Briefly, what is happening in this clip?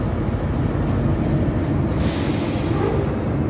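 Class 43 HST diesel power car idling at a station platform: a steady engine hum and rumble.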